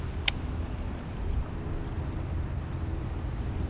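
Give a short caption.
Steady low rumble of wind on the microphone.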